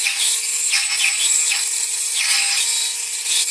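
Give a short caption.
Light clicks of a steel caliper being handled on a wooden board.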